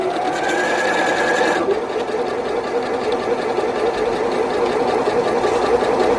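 Janome 3160 sewing machine stitching a seam. Its motor pitch rises as it picks up speed over about the first second, then the machine runs steadily.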